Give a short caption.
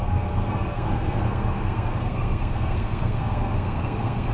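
Fendt 933 Vario tractor running steadily as it drives across the field, heard inside the cab as a constant low hum.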